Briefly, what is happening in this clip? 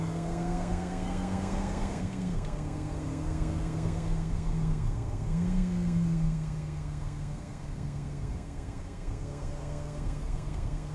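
Lotus Elise Cup 250's supercharged four-cylinder engine heard from inside the cabin on a track lap.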